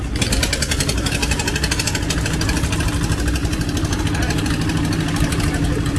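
Engine of a small passenger sea bus boat running steadily under way, heard from on board: a low even hum with a fast, regular clatter over it.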